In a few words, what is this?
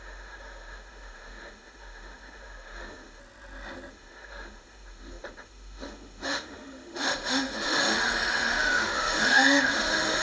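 car engine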